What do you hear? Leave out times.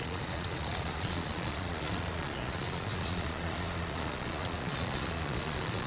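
Insects chirping in repeated high-pitched pulsing bursts over a low steady rumble.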